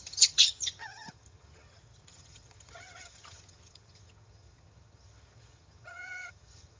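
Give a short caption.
Animal calls.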